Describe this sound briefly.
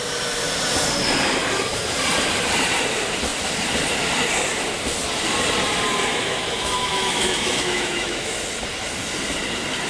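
JR West 223 series 2000 electric multiple unit pulling into the platform: a motor whine that falls slowly in pitch as the train slows, over steady wheel and rail noise.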